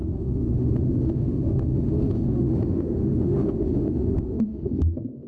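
Muffled underwater churning and bubbling of pool water, heard through a submerged camera: a dense low rumble, with a couple of knocks near the end.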